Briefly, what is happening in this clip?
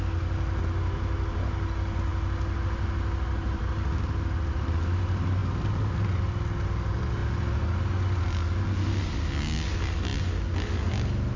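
Quad bike engine running steadily under way, its low drone swelling and easing with the throttle.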